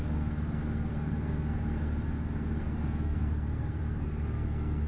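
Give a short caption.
Engine and propeller of a Piper PA-28-161 Warrior, a four-cylinder Lycoming, running steadily in level flight. It is heard as a constant low drone from inside the cabin.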